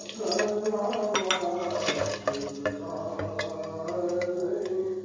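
Whole spices (black peppercorns, cloves, cinnamon) frying in hot oil in a wok, with a perforated skimmer ladle stirring and clicking against the pan. A steady pitched background sound runs underneath.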